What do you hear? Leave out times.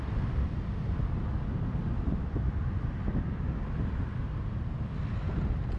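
Wind buffeting a GoPro action camera's microphone, a steady low rumble that fluctuates throughout.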